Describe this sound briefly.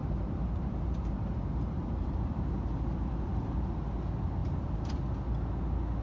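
Steady rumble of a Boeing 767-300's cabin noise: engines and airflow.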